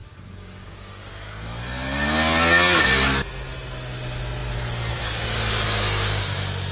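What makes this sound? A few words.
motorcycle engine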